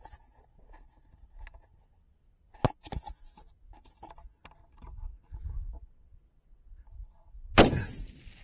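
A single rifle shot, loud and sharp, about seven and a half seconds in, followed a little over a second later by two quick loud clacks. Faint clicks come about two and a half seconds in.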